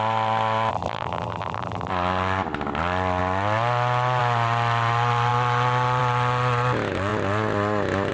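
Oshima 2PS earth auger's 54 cc two-stroke engine running at high speed as the bit bores into soil. The engine pitch dips briefly about two and a half seconds in, climbs and holds higher, then drops and wavers near the end as the load on the bit changes.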